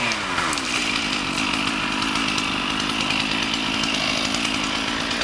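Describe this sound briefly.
Chainsaws revving in repeated short bursts, each rising and falling in pitch, over a steady engine drone.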